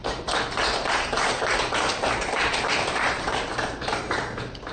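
A small audience applauding, rising just after the start and fading out near the end.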